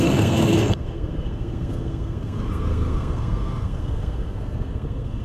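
Motorcycle running under way through city traffic. Heavy wind noise on the microphone for about the first second, then it cuts suddenly to a quieter, steady engine and traffic rumble.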